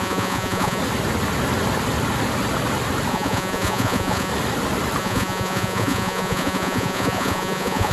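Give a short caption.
Steady rush of stream water pouring over small rock cascades.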